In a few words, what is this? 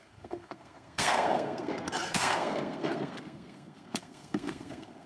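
shotgun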